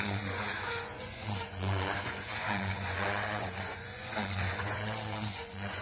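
Gaui X3 electric RC helicopter in flight: the rotor's low drone and the motor's whine swell and fade over and over, their pitch bending up and down as it manoeuvres.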